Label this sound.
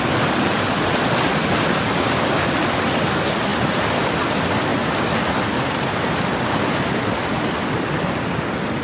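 stream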